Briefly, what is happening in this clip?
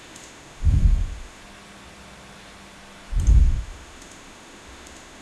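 Several faint computer mouse clicks.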